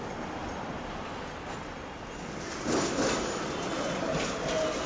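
Hong Kong double-decker trams running on street track: the steady rumble and rattle of steel wheels on the rails, over city traffic noise. There is a louder noisy burst about two and a half seconds in.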